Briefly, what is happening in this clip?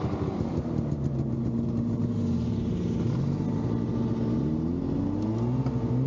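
Polaris snowmobile engine running at low speed, its pitch rising and falling with the throttle.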